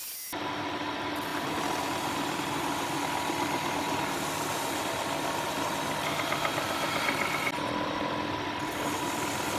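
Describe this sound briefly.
Small benchtop electric woodworking machine running with a steady motor hum as short pine blocks are fed through it to smooth them.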